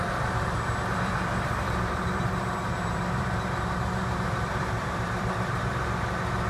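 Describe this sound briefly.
A John Deere 8310R tractor's 9.0 L six-cylinder diesel idling steadily.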